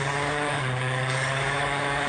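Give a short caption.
Two-stroke enduro motorcycle engine running at high, fairly steady revs while riding.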